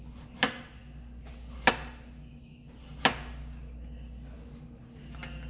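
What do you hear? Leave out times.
A kitchen knife slicing through papaya and knocking on a plastic cutting board.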